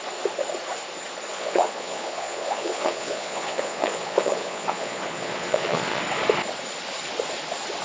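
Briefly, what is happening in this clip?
Water lapping and sloshing against shoreline rocks, with small irregular slaps and drips.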